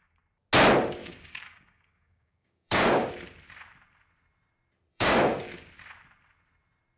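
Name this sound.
rifle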